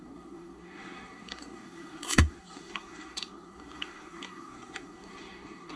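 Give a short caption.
A metal fork clicking and scraping on a ceramic plate while flaking cooked trout off the bone, with quiet chewing between the clinks.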